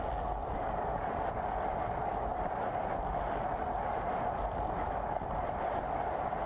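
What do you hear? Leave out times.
Steady rush of wind over a moving camera's microphone mixed with wheels rolling on asphalt during a fast road descent, with a constant mid-pitched drone that holds level throughout.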